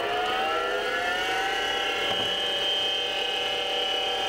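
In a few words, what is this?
lathe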